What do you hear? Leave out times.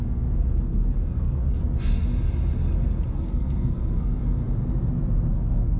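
Road and engine noise inside a moving Honda car's cabin: a steady low rumble.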